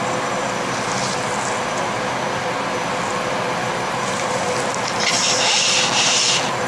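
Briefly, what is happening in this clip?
Steady background hum of the lab room.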